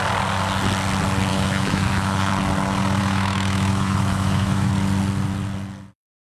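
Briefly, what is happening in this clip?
Turbine helicopter hovering low, its rotor and engine giving a steady, loud drone with an even low hum.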